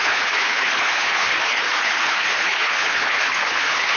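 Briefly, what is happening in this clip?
A large audience applauding steadily.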